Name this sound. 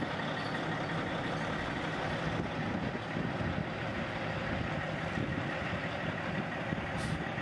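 truck engine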